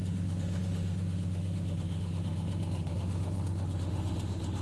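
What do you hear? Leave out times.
Chevrolet Malibu coupe's engine running loudly.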